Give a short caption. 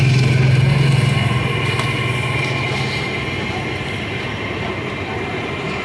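Pakoras deep-frying in a large iron karahi of hot oil, a steady sizzle.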